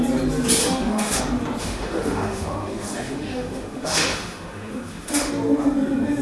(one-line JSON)
{"title": "Zürich West, Schweiz - Wurst & Moritz", "date": "2014-12-31 12:30:00", "description": "Wurst & Moritz, Hardstr. 318, 8005 Zürich", "latitude": "47.39", "longitude": "8.52", "altitude": "409", "timezone": "Europe/Zurich"}